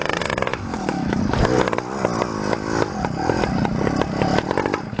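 Exhaustless 100cc petrol bicycle engine running at full throttle. Its note holds steady at first, then about a second in the revs start rising and falling, with many sharp clicks over it.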